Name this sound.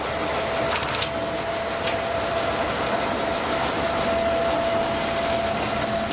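diesel locomotive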